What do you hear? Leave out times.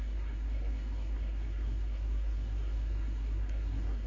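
Steady electrical mains hum with a stack of its harmonics, at an even level throughout.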